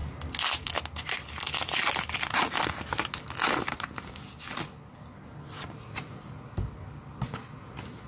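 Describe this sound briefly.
A foil Pokémon TCG booster pack wrapper being crinkled and torn open by hand, in irregular crackles and rips.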